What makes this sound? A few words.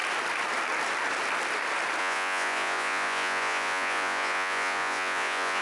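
applause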